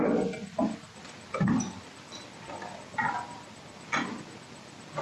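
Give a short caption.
Uneven footsteps and wooden knocks on a wooden pulpit as one person steps out of it and another climbs in. There are about a dozen irregular thuds.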